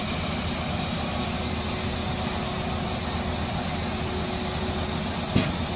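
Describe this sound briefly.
Doosan excavator's diesel engine running steadily.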